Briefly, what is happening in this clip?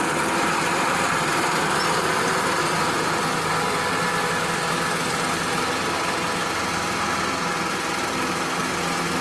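Diesel engines of heavy equipment running steadily: a Cat 953 crawler loader grading dirt, with a Massey Ferguson tractor also working nearby.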